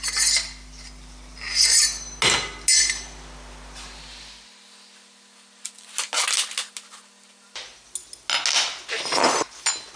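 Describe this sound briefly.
Handheld electric sanding power tool running steadily after spinning up, a motor whine over a hiss of abrasion.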